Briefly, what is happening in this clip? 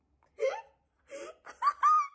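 Laughter.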